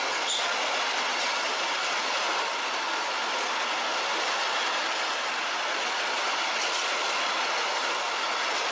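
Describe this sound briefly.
Freight train of container and tank-container wagons rolling past: a loud, steady rush of wheels on rail, with a regular clickety-clack over the rail joints.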